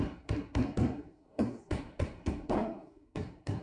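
Claw hammer driving small nails through a thin back panel into the rebate of a chipboard cupboard: quick runs of sharp strikes, about four a second, with brief pauses between runs.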